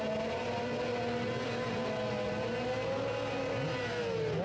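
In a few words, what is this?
motorcycle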